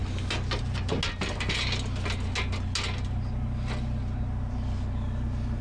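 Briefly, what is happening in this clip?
A vehicle engine idling steadily, with a few scattered knocks and clicks over it.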